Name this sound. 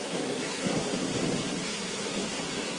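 thunder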